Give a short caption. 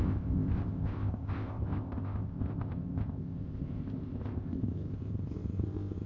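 Honda TRX450R quad's single-cylinder four-stroke engine running hard at speed, its revs rising and falling as the throttle is worked.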